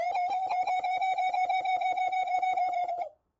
Sound effects > Human sounds and actions
TOONVox-Blue Snowball Microphone, CU Indian, War Whoop Nicholas Judy TDC
An indian war whoop.